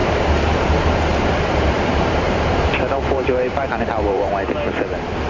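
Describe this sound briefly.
Boeing 777-300ER flight deck in flight: a steady low rumble of airflow and engines.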